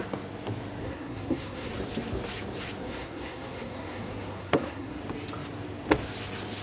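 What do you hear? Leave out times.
Hands rolling dough pieces into balls on a floured wooden bench: a soft, continuous rubbing with light taps of dough on the wood now and then, over a steady machine hum.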